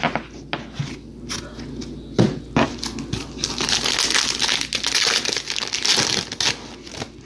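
Plastic wrapper of a wrestling trading card pack being torn open and crinkled by hand: a few sharp crackles, then a few seconds of dense crinkling in the middle.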